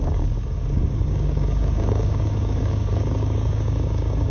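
Rans S6 light aircraft's engine and propeller running steadily at idle, just after start-up.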